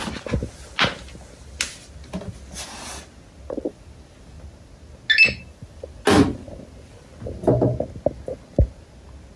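Scattered light knocks and clicks around a Bosch front-loading washing machine early in its wash programme, with a short beep about five seconds in followed by a sharper knock, and a dull thud near the end.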